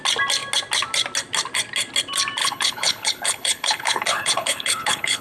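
Eggs being beaten with a metal utensil in a ceramic dish: quick, even clicks of the utensil against the dish, about five or six a second.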